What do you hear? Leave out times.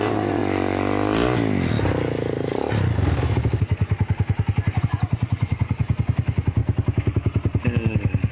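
Motorcycle engine heard through an aftermarket chrome muffler, loud.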